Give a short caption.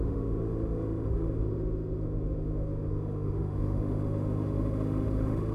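Norton Commando's parallel-twin engine running at steady revs as the motorcycle is ridden, heard from on board.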